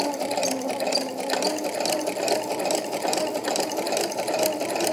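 Home electric sewing machine stitching a seam, a steady motor hum with soft, evenly repeated ticks from the needle mechanism.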